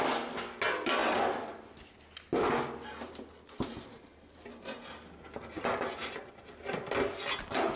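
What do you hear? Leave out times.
A small cordless cutting tool winding down.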